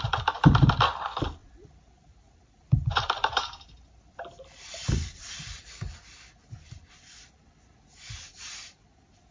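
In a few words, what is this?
clicking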